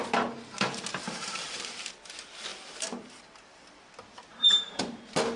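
A metal tray knocks and scrapes against the wire rack of an electric toaster oven as it is slid in, with baking paper rustling. Near the end there is a short metallic ring and two more knocks.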